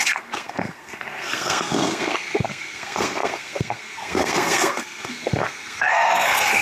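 Close-miked eating sounds: a soft bun being bitten and chewed, with wet mouth noises, lip smacks and many short sucking clicks. Near the end a louder, denser noise comes in and holds.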